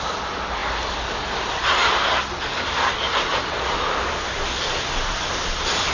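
Water jet from a pressure-washer wand spraying onto vinyl siding: a steady hiss and splatter of water, louder for a moment about one and a half seconds in and again near the end, over the low steady hum of the pressure washer's engine running.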